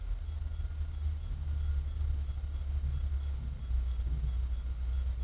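Heavy machinery working on nearby farmland, a steady low rumble that does not let up.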